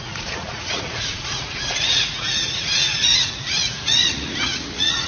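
A rapid series of high, arched squealing animal calls, about three a second, growing louder about one and a half seconds in, over a steady low background hum.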